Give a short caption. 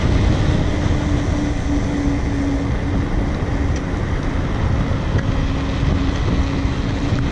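Wind rushing hard over the microphone of a camera on a bicycle coasting fast downhill on asphalt.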